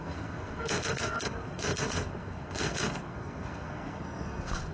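Sharp clicks in three quick clusters of two to four, then a single knock near the end.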